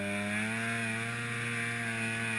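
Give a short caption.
Arctic Cat 700 snowmobile's two-stroke engine running hard through deep powder. Its pitch sags and climbs back several times as the throttle eases and opens again.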